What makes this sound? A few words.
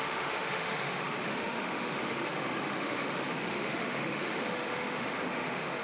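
sprayer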